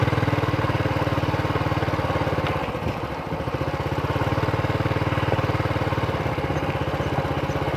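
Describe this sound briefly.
Motorcycle engine running steadily under way, heard from the rider's seat.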